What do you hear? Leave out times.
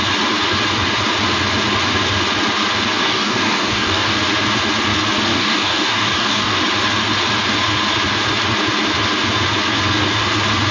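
A few plastic clatters as the lid goes onto the glass blender jug.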